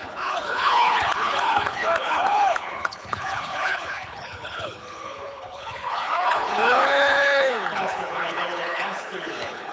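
Basketball play on a hardwood court: sneakers squeak in many short rising-and-falling chirps, with the ball bouncing and a few voices. A longer, louder squeak or shout comes about seven seconds in.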